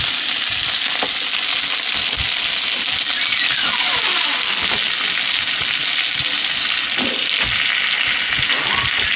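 Seasoned red snapper fillets sizzling in hot melted butter in a frying pan set to medium-high: a steady hiss flecked with small pops and crackles as more fillets are laid in.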